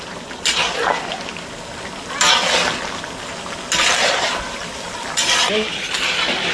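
A long metal spatula scraping and stirring chunks of goat meat in a large iron wok, over a steady sizzle of frying, in about four long scrapes roughly a second and a half apart.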